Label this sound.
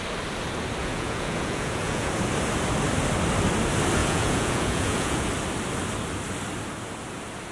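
ocean waves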